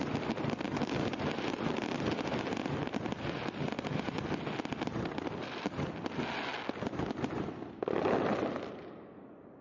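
Aerial fireworks display: many shells bursting together in a dense, continuous crackle. There is a louder burst about seven and a half seconds in, then the sound dies away near the end.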